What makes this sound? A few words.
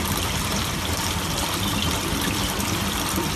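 water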